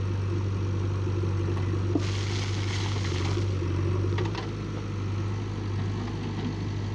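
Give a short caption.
JCB 3DX backhoe loader's diesel engine running steadily under work, with a strong low hum.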